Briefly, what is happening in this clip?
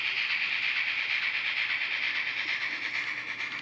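HO scale model train running along the layout track close by: a steady whirring hiss of small wheels and motor on the rails.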